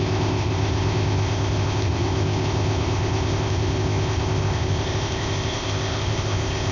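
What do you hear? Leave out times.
Electric boat motor, fed by a FET controller and driving the outdrive, running steadily at low throttle: an even hum with a few held tones.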